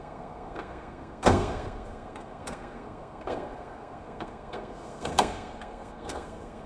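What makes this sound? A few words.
knocks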